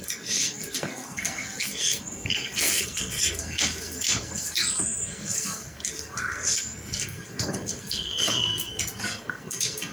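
Eating by hand: wet chewing and mouth smacking on rice, with fingers mixing and scraping rice on a steel plate, heard as an irregular run of small clicks and smacks.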